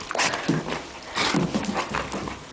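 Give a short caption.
Basset hound growling in play, in a string of short low grunts and growls as it grabs and tugs at a plush toy, with a few sharp knocks in between.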